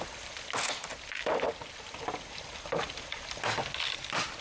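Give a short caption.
Water pouring steadily from a pipe outlet into a pond, with scattered sharp knocks and clatters of bamboo tubes and poles being handled.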